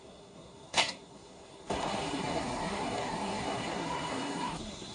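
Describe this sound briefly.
Portable gas camping stove burning under a steel pot of water, heating it for coffee.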